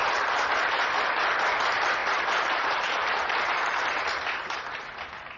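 A crowd applauding steadily, then fading out over the last second or two.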